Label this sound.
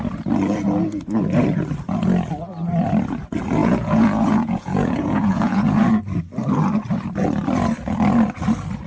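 big cats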